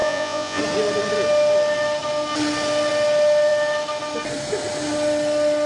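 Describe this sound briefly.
CNC router spindle running with a steady high-pitched whine over a hiss as its bit cuts grooves into a wooden panel.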